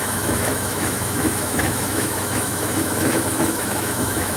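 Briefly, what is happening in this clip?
Milk gravy heating in a nonstick skillet while a silicone whisk stirs it, as it comes up to heat to thicken: a steady soft hiss with faint irregular swishing.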